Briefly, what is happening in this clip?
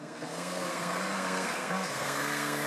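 Rally car engine at high revs approaching on a dirt road. Its pitch climbs.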